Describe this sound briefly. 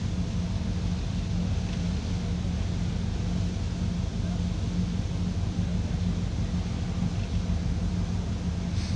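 Steady low drone of a ferry's engines, with wind rumbling on the microphone.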